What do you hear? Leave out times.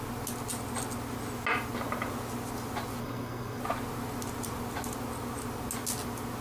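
Small metal assembly hardware clinking as parts are slipped onto bolts and handled.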